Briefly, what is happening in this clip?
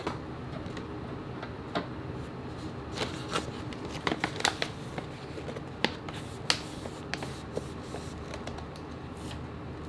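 Clear plastic cookie bags crinkling as they are handled and folded shut, with paper gift bags rustling and light taps.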